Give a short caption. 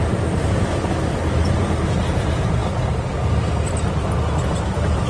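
Heavy diesel construction machinery running with a deep, steady engine rumble.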